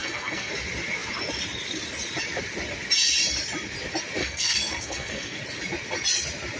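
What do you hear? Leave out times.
Freight train of tank cars rolling past close by: a steady rumble and clatter of steel wheels on rail, with about six short, high wheel screeches spread through it.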